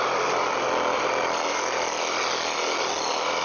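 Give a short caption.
Cordless power tools working into a living tree trunk: a Milwaukee reciprocating saw cutting through bark and wood.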